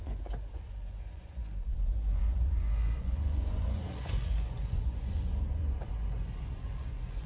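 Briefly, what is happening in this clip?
A 1992 Honda Acty mini truck's small three-cylinder engine running as the truck is driven.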